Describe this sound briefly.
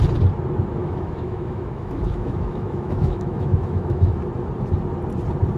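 Steady road and tyre rumble inside a moving Tesla Model 3's cabin, with a faint steady hum above it and no engine note.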